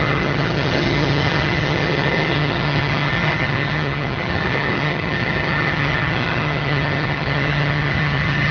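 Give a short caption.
Airbus A320 jet engines at taxi thrust: a steady high whine over a low hum.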